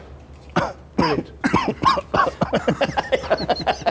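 A man laughing: a few separate bursts at first, then a run of quick, evenly spaced laughs, about five a second.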